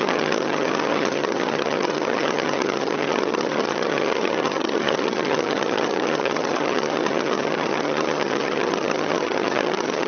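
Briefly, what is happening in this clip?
Professional fireworks display: a dense, unbroken barrage of crackling and popping from bursting shells and ground-fired effects, loud and steady with no pauses.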